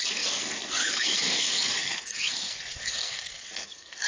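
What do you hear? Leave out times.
ARRMA Kraton 6S RC monster truck driven hard on loose dirt: its brushless motor gives a high whine that rises and falls with the throttle, over the rush of tyres on dirt and gravel.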